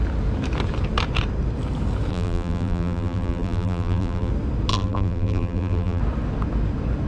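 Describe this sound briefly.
Tempura batter of tempura powder and soda water being stirred with plastic chopsticks in a plastic bowl: a few sharp clicks and light taps over a steady low background rumble.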